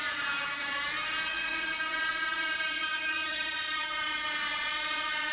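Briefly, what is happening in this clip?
Home-built VTOL model aircraft's engine and rotor running as it hovers, a steady loud whine with many overtones.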